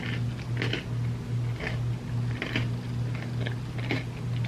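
Chewing a mouthful of ice cream sundae with the mouth closed: scattered soft clicks and small crunches, close to the microphone, over a steady low electrical hum.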